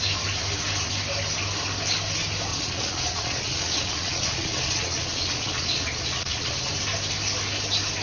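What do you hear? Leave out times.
Steady, water-like rushing hiss with a constant low hum underneath; it does not change throughout.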